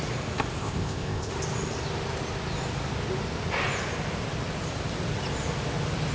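Steady low outdoor rumble with a few faint high bird chirps, a single click under half a second in, and a short rustle about three and a half seconds in, as infant macaques scramble on the stone.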